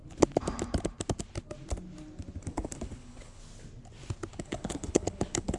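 Typing on a computer keyboard: quick runs of key clicks, with a short pause a little after halfway before the typing picks up again.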